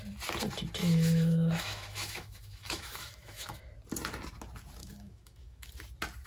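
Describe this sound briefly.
Pages of a sticker book being flipped and handled, paper rustling and crinkling with small taps. A person hums two short low notes.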